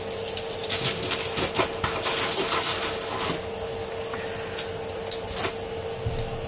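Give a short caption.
Irregular small clicks and crackles of a 3D-printed print-in-place octopus's plastic leg joints being worked up and down by hand, freeing joints that came off the print bed stuck. A faint steady hum runs underneath.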